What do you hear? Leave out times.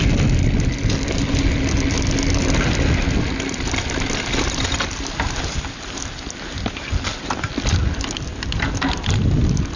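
Mountain bike ridden along a rough dirt trail: wind buffeting the handlebar-mounted microphone over the tyre rumble.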